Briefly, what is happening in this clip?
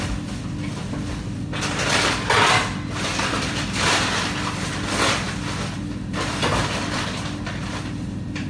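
Kitchen clatter of dishes and utensils.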